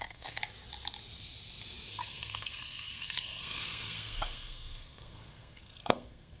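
Carbonated energy drink poured from an aluminium can into a drinking glass: a faint, steady fizzing hiss with small crackles that lasts about five seconds. A single light knock follows near the end.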